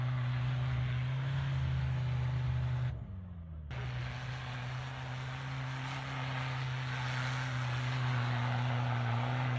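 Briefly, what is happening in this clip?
Toyota Hilux 3.0 turbo-diesel off-road engine held at high revs at a steady pitch as the truck claws up a snowy, muddy slope with its wheels spinning.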